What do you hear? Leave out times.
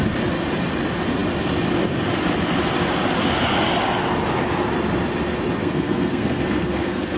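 Freight train of boxcars and tank cars rolling past: a loud, steady rumble of steel wheels on the rails that goes on without a break.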